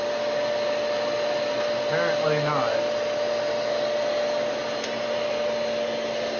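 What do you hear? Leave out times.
Hoover Swivel XL Pet bagless upright vacuum cleaner running steadily while it is pushed over a rug. Its motor gives a steady whine over the rush of air, with the brushroll turning on a newly fitted good belt.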